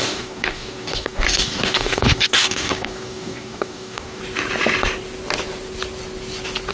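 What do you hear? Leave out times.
Plastic spoon stirring a sticky marshmallow mixture in a small bowl, clicking and scraping against the sides.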